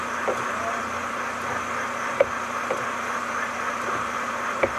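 Steady road and tyre noise of a car driving, with a constant low hum underneath and a couple of short sharp knocks.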